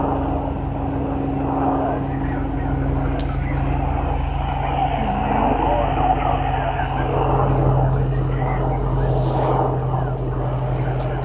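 Static from a handheld radio receiver after a call for replies, a steady hiss with a low hum and faint garbled sound coming through it.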